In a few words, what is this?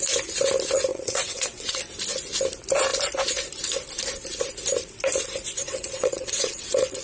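grinding stone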